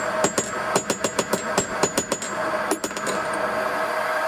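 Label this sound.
hammer on anvil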